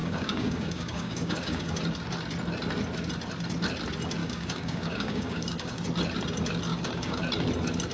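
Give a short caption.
Antique Coffield electric washing machine running: a steady motor hum with dense, fast mechanical clatter over it.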